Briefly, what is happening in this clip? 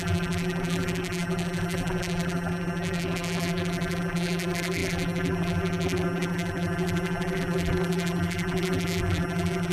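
Stump grinder engine running loudly at a steady speed with a low, even hum.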